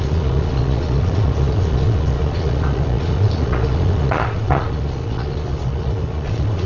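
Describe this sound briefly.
Kitchen handling sounds: a few light knocks and clinks of bowls and utensils being moved on the counter.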